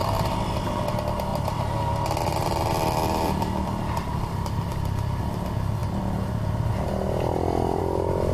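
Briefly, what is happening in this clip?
Trail motorcycle engine heard from on board while riding a rough dirt track.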